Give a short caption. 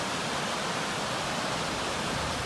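Fast-flowing mountain river rushing over rocks and rapids, a steady unbroken whitewater rush.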